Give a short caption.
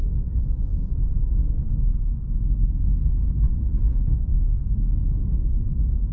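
Cabin sound of the 2022 Alfa Romeo Giulia Veloce's 2.0-litre turbocharged four-cylinder on the move: a steady low engine and road rumble.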